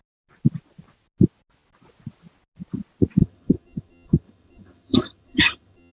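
About a dozen faint, irregular low thumps, from a mouse and desk being handled near the microphone. Near the end come two short hissy noises.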